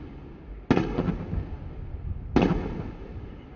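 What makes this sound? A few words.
explosions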